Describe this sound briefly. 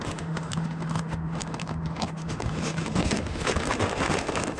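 Plastic packaging crinkling and rustling as soft plastic lures are rummaged through and picked out.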